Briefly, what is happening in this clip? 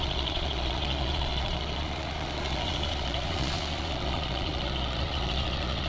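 Caterpillar 951B track loader's diesel engine running steadily.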